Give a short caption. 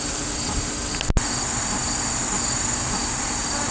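A steady chorus of insects in the grass, high and evenly pulsing.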